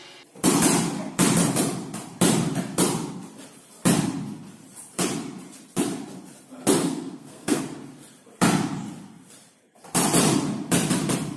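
Boxing-glove punches landing with sharp thuds in irregular runs of one or two a second, each echoing on briefly in the hall; a short pause comes a little before the end.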